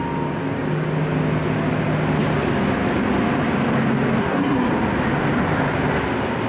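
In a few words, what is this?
rushing noise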